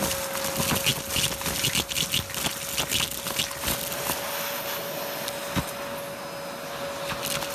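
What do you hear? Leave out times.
Vacuum cleaner running with a steady motor hum while its nozzle sucks up gritty debris from carpet.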